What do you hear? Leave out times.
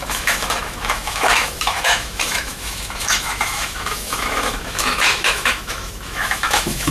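Hands handling and opening accessory packaging: irregular small clicks, taps and rustles, scattered throughout.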